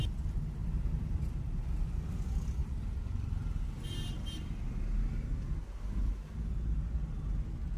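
Traffic heard from inside a moving car: a steady low rumble of engine and road, with a short vehicle horn honk right at the start and another about four seconds in.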